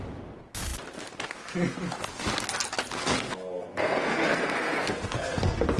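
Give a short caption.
Clothes and a plastic bag being rummaged through and handled close to the microphone: a run of rustles, crinkles and light knocks.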